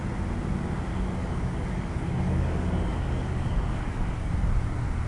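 RC airplane in flight, heard through its onboard camera microphone: a steady rumble of wind and propeller noise with a faint higher motor whine, growing a little louder near the end.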